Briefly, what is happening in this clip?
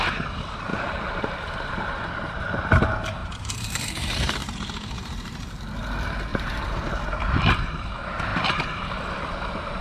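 Kick scooter wheels rolling on concrete, a steady rolling rumble with a wavering hum, broken now and then by sharp clicks and knocks. Wind buffets the helmet-mounted microphone.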